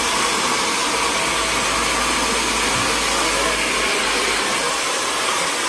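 Handheld hair dryer blowing steadily on damp hair, an even rushing hiss.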